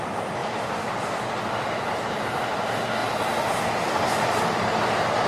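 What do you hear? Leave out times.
A train passing.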